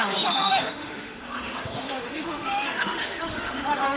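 Indistinct voices: a man's voice briefly at the start, then fainter shouts and chatter from players on the pitch.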